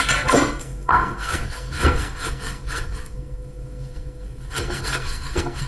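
Chef's knife chopping fennel fronds on a wooden cutting board: quick runs of knocks as the blade strikes the board, with a pause of about a second and a half partway through before the chopping resumes.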